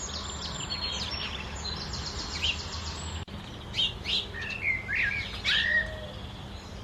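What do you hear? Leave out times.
Recorded outdoor ambience of birds singing.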